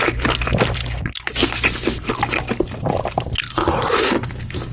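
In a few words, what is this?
crab eating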